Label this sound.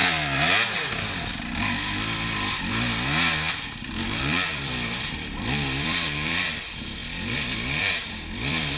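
dirt bike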